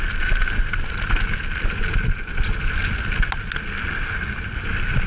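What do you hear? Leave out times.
Wind buffeting the action-camera microphone and tyre rumble from a mountain bike descending a rough dirt and gravel trail at speed, with frequent sharp clatters and knocks as the bike hits bumps. A steady high buzz sits under the noise throughout.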